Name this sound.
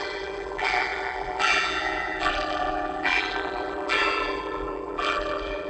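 bell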